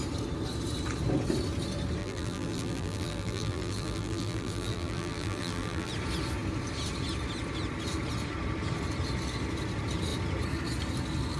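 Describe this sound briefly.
Steady outdoor background rumble with a faint continuous hum, and no distinct events.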